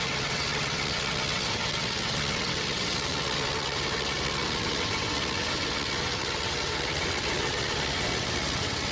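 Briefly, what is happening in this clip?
Mobile milking parlor's vacuum washing system running steadily during the circulation wash, its pump running while wash water and air rush through the milking clusters and hoses.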